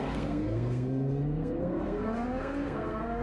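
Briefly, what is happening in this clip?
Lamborghini Huracán's V10 engine accelerating, heard from inside the cabin.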